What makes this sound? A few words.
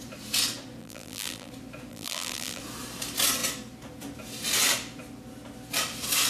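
trowel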